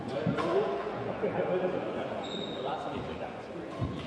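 Badminton rally in an echoing sports hall: sharp racket hits on the shuttlecock and footfalls on the wooden court, clustered in the first second, with a brief high shoe squeak a little past halfway and voices chattering from other courts.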